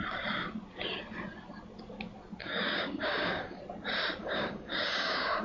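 A girl breathing close to a headset microphone: a series of about seven short, faint breaths as she draws breath between phrases of Quran recitation.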